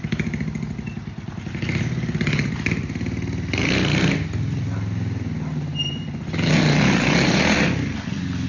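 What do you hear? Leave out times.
Small moped-style motorcycle engine running throughout.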